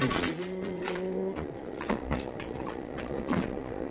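Styrofoam-lined cardboard shipping boxes being handled: a series of short knocks and scrapes as the foam lid is put back and the boxes are shifted about.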